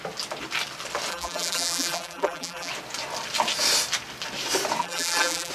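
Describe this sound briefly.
Close-up eating noises, heard in irregular bursts: chewing and smacking on a mouthful of lettuce wrap, and slurping food straight from a styrofoam bowl.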